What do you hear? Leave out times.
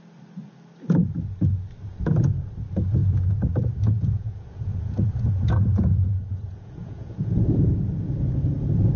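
Thunder.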